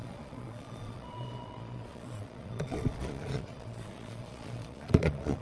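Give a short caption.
A steady low machine hum.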